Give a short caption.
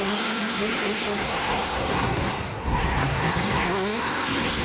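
Two-stroke petrol engines of 1/5-scale off-road RC buggies racing, revving up and down in overlapping rising and falling whines with no let-up.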